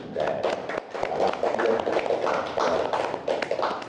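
A small group of people clapping by hand, with irregular, uneven claps, mixed with voices.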